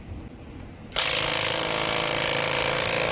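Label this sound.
impact wrench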